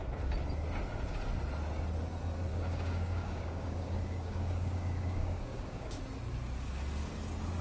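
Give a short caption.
Heavy diesel machinery running with a steady low rumble, its engine pitch rising and falling at times, and a few scattered clanks.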